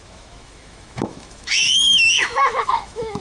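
A sharp click about a second in, then a young child's high-pitched excited squeal, trailing off into lower vocal babble.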